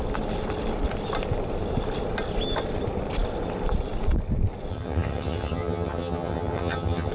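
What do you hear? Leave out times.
Bicycle riding along a paved path: a steady rolling noise with a low rumble, scattered light clicks and rattles, and a few heavier thumps.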